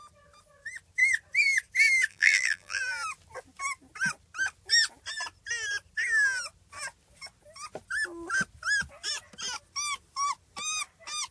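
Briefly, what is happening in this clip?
Seventeen-day-old rough collie puppies crying.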